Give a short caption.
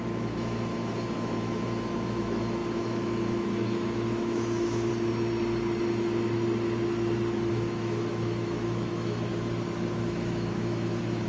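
Steady low mechanical hum, even in level and pitch.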